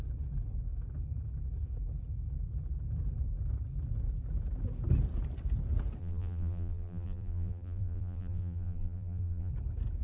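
Car engine and tyres rumbling steadily, heard from inside the cabin while driving over an unpaved track, with a single thump about four and a half seconds in.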